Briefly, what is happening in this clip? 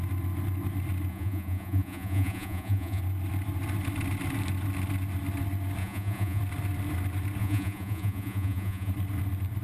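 1991 Mazda Miata's 1.6-litre four-cylinder engine, stock exhaust, running hard at speed, heard from inside the cabin as a steady drone mixed with road and wind noise.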